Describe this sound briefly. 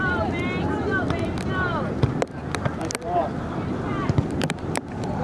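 Outdoor sideline sound of a girls' soccer match.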